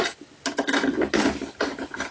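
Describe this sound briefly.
A hand screwdriver fastening screws into the plastic back cover of an Acer Z3 all-in-one PC, with handling of the cover.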